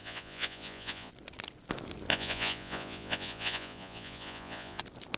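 Irregular crackling with scattered sharp pops over a low rumbling hiss; it grows louder and denser about one and a half seconds in.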